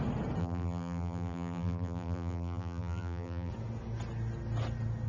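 A motor vehicle engine idling steadily, heard as a low, even hum. There are a couple of faint clicks a little past the middle.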